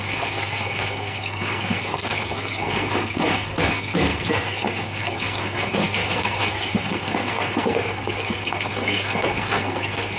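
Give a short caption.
Plastic DVD cases being handled and stacked on a tiled floor, with scattered sharp clacks.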